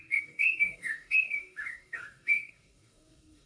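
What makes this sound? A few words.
bulbul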